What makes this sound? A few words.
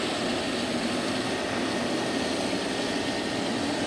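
jet engine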